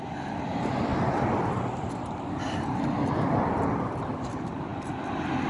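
Road traffic going by: a steady rush of car noise that swells slowly and eases off.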